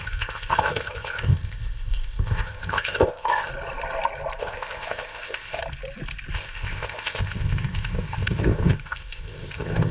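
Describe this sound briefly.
Shallow-sea water heard underwater through a camera housing: a steady low rush with bubbling, scattered clicks and crackles, and several louder bubbling swells.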